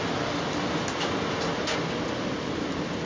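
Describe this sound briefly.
Steady rain falling.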